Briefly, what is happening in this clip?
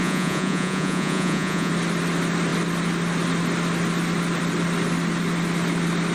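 SA137 diesel multiple unit standing and idling: a steady engine drone with a constant low hum.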